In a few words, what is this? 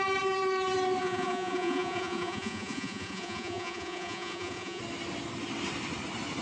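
train horn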